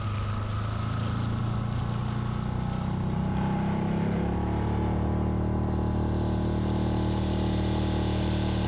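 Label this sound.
outboard motor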